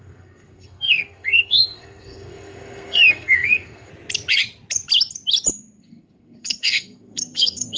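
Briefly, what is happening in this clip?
Long-tailed shrike singing. It starts with scattered short chirps that rise and fall.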